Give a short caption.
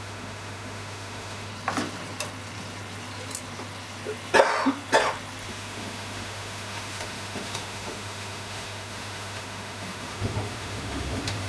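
Pork slices and sliced onion sizzling in a frying pan, with wooden chopsticks clicking against the pan as the food is stirred and turned.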